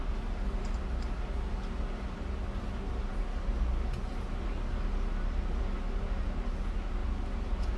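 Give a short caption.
Three bursts of welding arc crackling.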